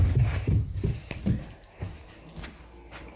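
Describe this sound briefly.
Footsteps of a person in socks climbing carpeted stairs.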